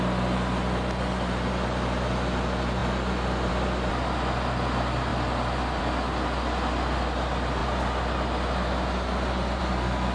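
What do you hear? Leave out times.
Steady drone of a turboprop airliner's engines and propellers in cruise, heard from inside the cockpit, with a constant low hum and a thin high whine.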